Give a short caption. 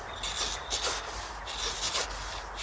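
Knife blade shaving feather curls off a sycamore stick.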